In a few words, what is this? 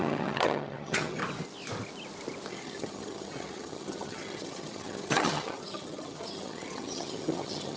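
door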